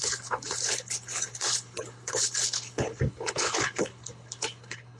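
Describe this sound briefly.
Foil wrappers of Upper Deck Series 1 hockey card packs crinkling and tearing as the packs are handled and opened, in short bursts.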